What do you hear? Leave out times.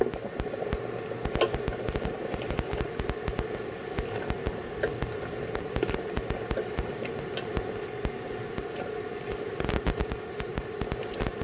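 A spoon stirring vegetables and broth in a stainless steel pot, making irregular knocks and scrapes against the pot, over a steady hum.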